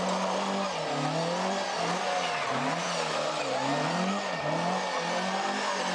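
Ford Escort Mk2 rally car's engine revving up and down over and over as the car spins doughnuts.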